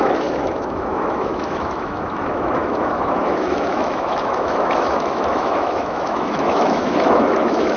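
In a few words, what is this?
jet engine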